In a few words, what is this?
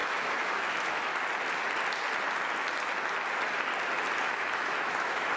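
audience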